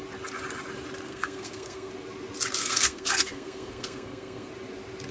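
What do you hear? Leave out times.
Modelling paste being scooped up and scraped across a plastic stencil: soft intermittent scrapes.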